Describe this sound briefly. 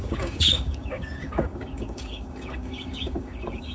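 Domestic quail heard faintly in their wooden coop: small scattered calls over a low rumble of handling noise.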